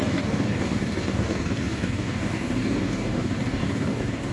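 Street traffic: a steady low rumble of vehicle engines on the road.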